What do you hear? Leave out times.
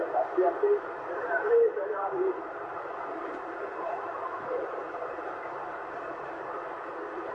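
Voice of a distant station coming through a Yaesu FT-450 transceiver's speaker on upper sideband in the 27 MHz CB band: thin, narrow-band speech over a steady bed of receiver hiss.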